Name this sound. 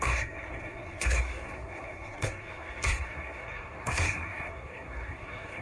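wok stirring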